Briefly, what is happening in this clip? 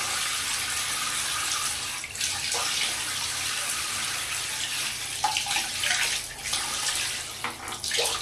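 Tap water running steadily into a bathtub, with a few short splashes and knocks through it, as during a child's hair wash.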